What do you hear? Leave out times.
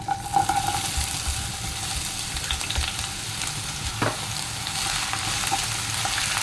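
Sliced onions dropped into hot oil in a non-stick kadai.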